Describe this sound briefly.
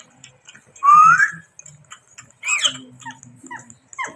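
Rose-ringed parakeets calling.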